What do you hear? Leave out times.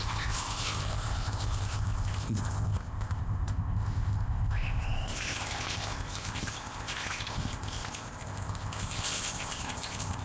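Water pouring from a plastic watering can onto garden soil and plants, a splashing trickle that pauses briefly a couple of times.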